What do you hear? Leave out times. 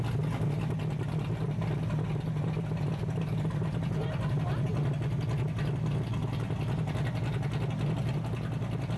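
Chevrolet V8 idling steadily.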